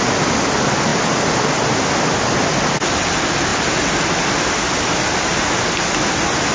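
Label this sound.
ambient noise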